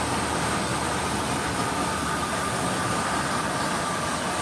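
High-pressure water blaster jetting water under a ship's hull: a steady, unbroken hiss of the jet with a faint steady whine. It is blasting marine growth such as barnacles off the hull.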